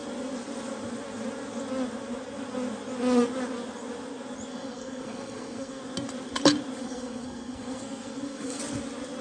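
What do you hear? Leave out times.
A colony of wild honeybees buzzing steadily over their exposed comb, a dense, even hum, with a few sharp clicks through it.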